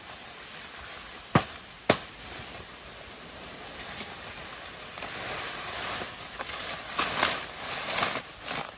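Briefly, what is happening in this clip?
Large leaves rustling as leafy stems are pulled through the undergrowth, with a series of sharp cracks from the stems.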